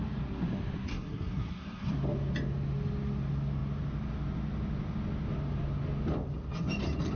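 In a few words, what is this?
excavator engine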